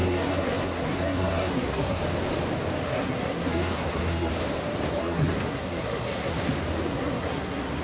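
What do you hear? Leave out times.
Surf and choppy waves rushing.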